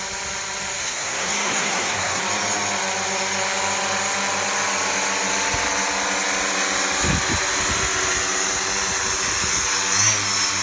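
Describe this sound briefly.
Large agricultural spraying multicopter drone in flight, its propellers and motors droning as a stack of tones that shift up and down in pitch as it manoeuvres, on a test flight after its failed ESC was repaired.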